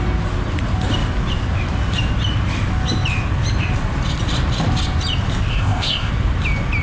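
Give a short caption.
Small birds chirping outdoors in a string of short, falling chirps over a low steady rumble.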